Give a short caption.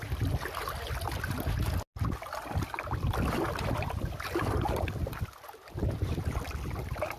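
Wind buffeting the microphone in gusts over choppy lake water lapping against rocks, with scattered short knocks and splashes.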